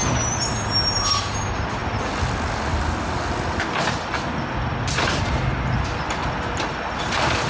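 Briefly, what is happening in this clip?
Peterbilt 320 garbage truck's engine running at the curb.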